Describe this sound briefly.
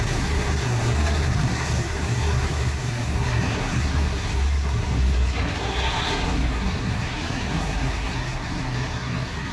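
Diesel engine of a Tata tipper truck running as the truck moves slowly through mud.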